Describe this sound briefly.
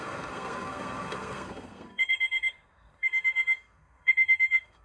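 Toy washing machine running its wash cycle with water in the drum: a steady whirring with a hum that stops suddenly.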